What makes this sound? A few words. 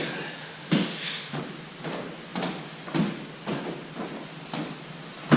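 knocking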